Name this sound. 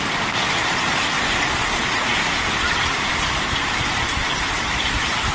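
rain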